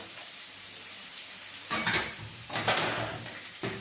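Oil sizzling steadily in a nonstick pan as mustard seeds and soaked chana dal fry for a tempering. A silicone spatula stirs and scrapes the pan in short bursts at about two, three and four seconds in.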